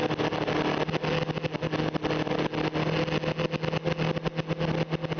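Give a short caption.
Motorcycle engine running steadily at cruising speed, with heavy wind buffeting on the microphone.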